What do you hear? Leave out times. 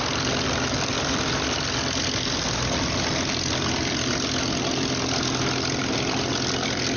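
Piston-engine propeller aircraft idling on the ground: a steady, even engine drone with propeller noise.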